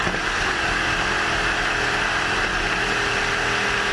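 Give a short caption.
Crate sprint car's Chevrolet 602 crate V8 running at a moderate, steady pace, its pitch gently rising and falling with the throttle rather than revving hard. Heard loud and close from a camera in the car's cockpit.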